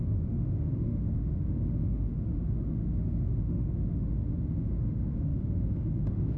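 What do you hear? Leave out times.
Steady low cabin rumble of a Boeing 737-800 in flight, heard from a window seat over the wing. It is the airflow and engine noise of the CFM56-7B turbofans, even in level throughout.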